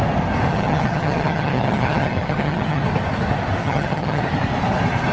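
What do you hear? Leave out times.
A passenger train passing at speed behind an electric locomotive: its rumble swells as it approaches.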